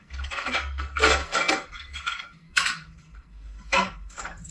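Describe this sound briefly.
Small metal parts of a bandsaw's rip fence clinking, tapping and scraping as a bracket and clamp are fitted by hand and the aluminium fence is worked against the steel table. The clicks come irregularly.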